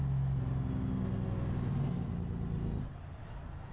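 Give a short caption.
Caterpillar C15 diesel of a Peterbilt 379, heard from inside the cab, pulling under load through the low gears of an 18-speed transmission.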